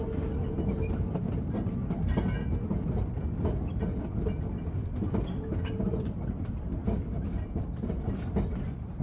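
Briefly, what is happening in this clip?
Small steam locomotive running along narrow-gauge track.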